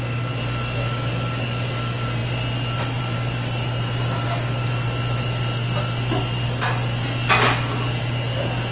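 Steady low hum of restaurant kitchen machinery, with a few brief rustles and knocks from handling shredded lettuce and the bun, the loudest about seven seconds in.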